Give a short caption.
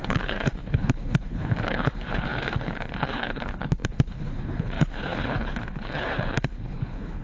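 Wolff 'Massive Reload' 144-shot, 25 mm-calibre firework battery firing.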